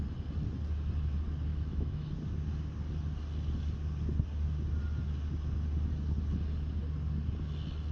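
Passenger train running at speed, heard from an open coach doorway: a steady low drone and rumble with wind noise, and one sharp knock about four seconds in.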